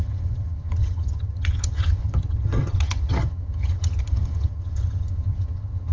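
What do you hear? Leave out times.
Clear glue slime filled with cut-up sponge cubes being squeezed, stretched and clapped between the hands, giving scattered crunches, crackles and sharp little pops.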